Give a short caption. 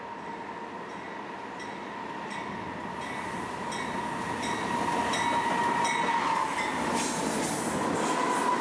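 Norfolk Southern freight train going by at close range.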